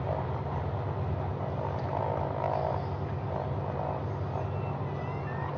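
Pratt & Whitney R-985 Wasp Jr. nine-cylinder radial engine of a DHC-2 Beaver floatplane running steadily while the plane taxis on its floats.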